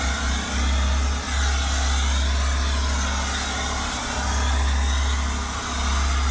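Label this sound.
pressure washer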